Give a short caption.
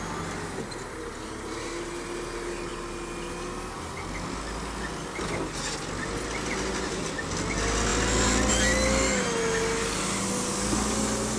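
Diesel engine of an Ajax Argo 4500 self-loading concrete mixer running under load, its engine speed rising and falling several times as the machine works.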